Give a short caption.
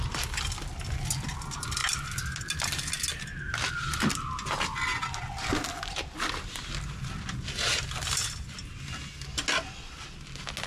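Hands breaking up and raking through an azalea's root ball.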